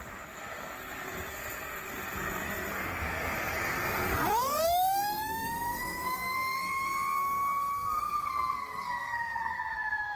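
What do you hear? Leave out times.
Fire engine approaching, its engine noise growing steadily louder.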